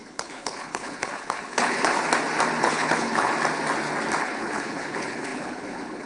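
Audience applauding, a dense patter of many hands clapping that swells about two seconds in and then tapers off.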